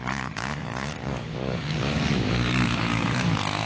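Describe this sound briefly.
Quad ATV engines revving hard under load as the machines climb a steep dirt hill-climb track.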